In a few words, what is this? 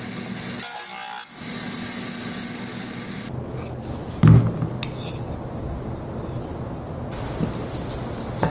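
clamps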